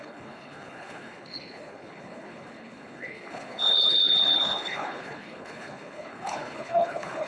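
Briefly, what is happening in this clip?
Busy wrestling-tournament hall ambience.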